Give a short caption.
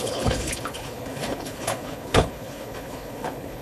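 Tap water running into a stainless-steel kitchen sink while broccoli is rinsed.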